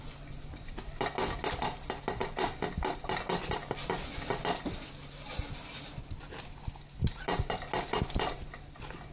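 Baby degus climbing on a wire-mesh cage: quick runs of metallic clicks and rattles as their claws grip the wire, with a quieter stretch in the middle. A brief high squeak about three seconds in.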